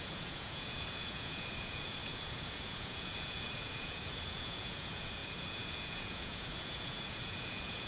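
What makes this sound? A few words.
cricket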